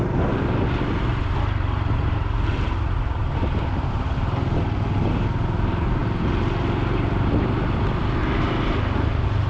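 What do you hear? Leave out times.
Honda Super Cub C125's single-cylinder four-stroke engine running under way with road and wind noise.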